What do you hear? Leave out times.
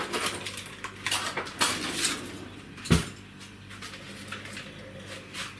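Plates and cutlery clattering as the baked fish is dished up.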